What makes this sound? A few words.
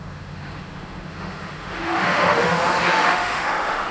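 quadcopter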